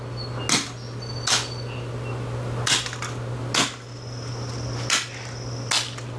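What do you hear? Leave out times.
Claw hammer striking the broken Revlon hairdryer's plastic housing and parts against a concrete sidewalk.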